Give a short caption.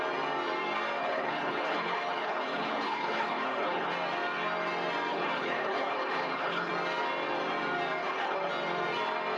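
Full peal of the Stiftskirche Herrenberg's church bells, some twenty bells swinging at once, heard up close inside the belfry. The strokes overlap into a dense, unbroken ringing that stays loud and even throughout.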